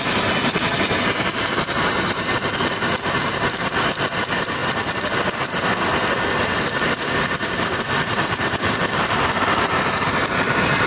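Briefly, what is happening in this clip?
Automatic longitudinal seam welder's arc burning continuously as the torch travels along the seam, a steady loud hiss that does not let up.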